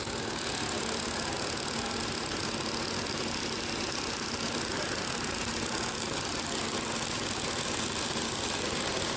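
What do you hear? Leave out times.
Robotic MIG welding arc crackling and hissing steadily.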